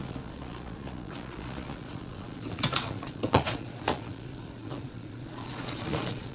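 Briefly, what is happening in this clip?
A puppy biting and tearing at a cardboard box: irregular crackles and snaps of cardboard.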